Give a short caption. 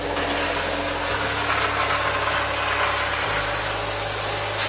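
A third-generation Cricut cutting machine's feed rollers draw a long sheet of Smart Vinyl through without a mat, making a steady motor whir as the machine checks that the material is long enough to cut.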